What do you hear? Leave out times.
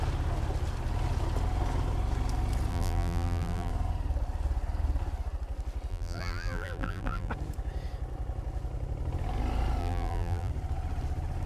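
Motorcycle engine running under way, a steady low rumble.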